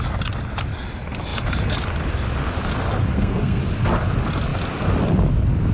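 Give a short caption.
Nicolai Nucleon 16 downhill mountain bike ridden down a rough trail.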